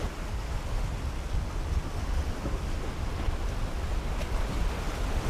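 Wind buffeting the microphone in a steady low rumble, over surf washing and breaking against jetty rocks.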